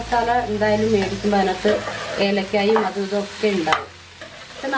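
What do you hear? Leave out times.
A perforated metal spatula stirs and scrapes sliced onions, cashews, green chillies and chopped tomatoes in an oiled frying pan, and the vegetables sizzle. The scraping and tossing go on irregularly.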